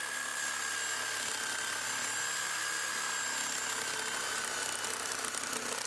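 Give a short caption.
Corded reciprocating saw running continuously, its long blade cutting through a car tire's rubber and internal steel toward the aluminum rim.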